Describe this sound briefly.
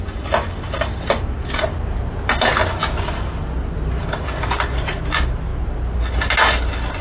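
Scattered light clicks and taps of a hand handling a speaker cabinet and its slide-in battery pack, over a low hum.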